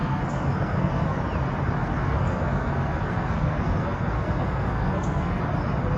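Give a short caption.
A flock of gulls calling overhead.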